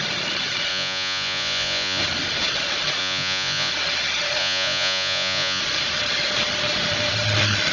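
Handheld electric rotary tool with a carving burr, running at high speed and grinding out the inside of a wooden vase's neck. A little past seven and a half seconds in it is switched off, and its whine falls as the motor spins down.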